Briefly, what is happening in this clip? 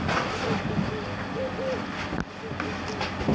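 Utility knife cutting into a dried tiger shark jaw.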